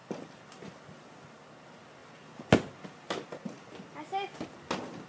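A soccer ball kicked hard outdoors: one sharp, loud knock about two and a half seconds in, followed by several lighter knocks and thuds over the next two seconds, with short cries from a child's voice in between.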